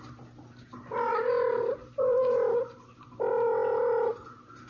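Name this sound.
cat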